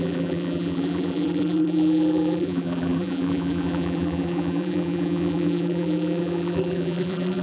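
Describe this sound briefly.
Honda Hornet 600's inline-four engine heard from the rider's seat while riding: the revs fall.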